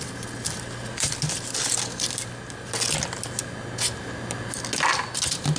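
Leatherman Wingman stainless-steel multitool being handled: scattered small metallic clicks and snaps as its pliers and tools are opened and moved, over a faint steady low hum.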